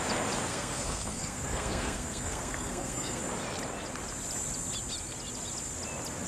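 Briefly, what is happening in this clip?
Elephant herd stirring up dust, heard as several short rushing bursts of noise, over a steady high drone with bird chirps and a few whistled calls.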